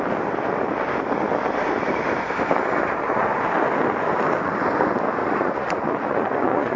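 Steady rushing wind noise on a head-mounted camera's microphone while cycling along a road, with no distinct events.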